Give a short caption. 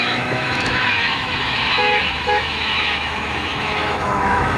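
Car driving along a street, heard from inside the cabin through an old camcorder microphone.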